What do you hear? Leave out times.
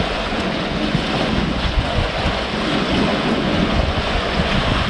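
Wind buffeting the microphone in an uneven low rumble, over the steady wash of sea surf against rocks.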